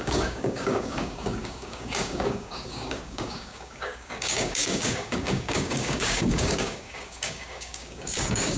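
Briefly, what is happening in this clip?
A corgi scrambling up and over a wood-and-plastic-mesh baby gate.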